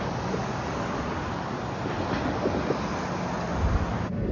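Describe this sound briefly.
Road traffic driving over a railroad crossing: an RV and cars passing by.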